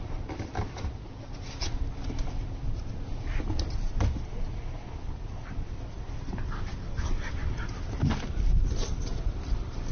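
Entlebucher Mountain Dog puppies scampering and scuffling as they play on grass and wooden steps: scattered light patters, scratches and clicks.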